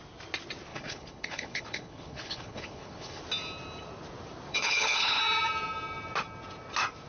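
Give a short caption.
A metal spoon clinking and knocking against stainless steel tumblers and a coffee canister.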